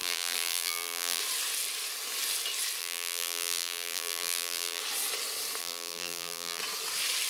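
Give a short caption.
Chopped onion frying in hot pork fat and butter in a cast-iron potjie pot: a steady sizzle with fine crackling, stirred with a metal spatula.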